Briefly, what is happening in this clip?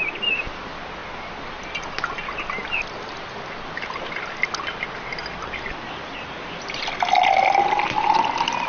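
Juice poured from a pitcher into a drinking glass.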